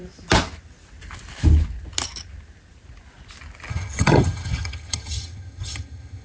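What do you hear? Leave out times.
Hands taking apart a pack's plastic pivot and its coil spring: a few sharp plastic clicks.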